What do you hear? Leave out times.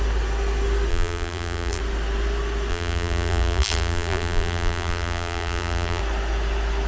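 Steady machine hum with a constant tone from the mobile tyre van's on-board air compressor, running while a truck tyre is inflated.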